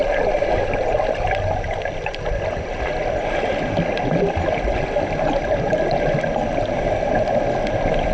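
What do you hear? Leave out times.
Muffled underwater water noise picked up by a submerged camera: a steady gurgling rush, with a faint steady whine and a few short clicks.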